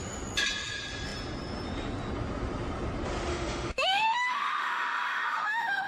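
A loud, high shriek starts suddenly about three and a half seconds in, rising in pitch and then held for about two seconds, over a steady hiss.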